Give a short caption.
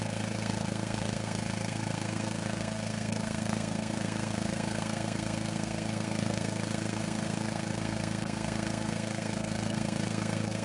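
Walk-behind gasoline lawn mower engine running steadily at a constant speed while the mower stands still, not cutting.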